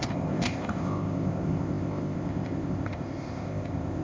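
Steady low hum inside a truck cab, with two faint clicks in the first second as a button on the tachograph is pressed.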